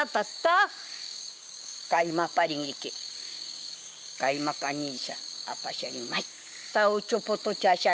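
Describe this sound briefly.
A woman talking in Pastaza Quichua over a steady, high-pitched drone of rainforest insects that runs without a break.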